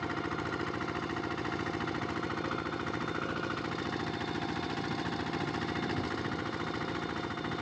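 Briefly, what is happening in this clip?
Single-cylinder diesel engine of a Kubota RT-series two-wheel walking tractor running steadily under load as it pulls a trailer along the road, a loud, even chugging throughout.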